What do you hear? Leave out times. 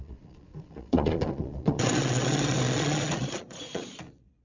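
Knocking and scraping of conduit and wire being handled in an aluminum boat hull.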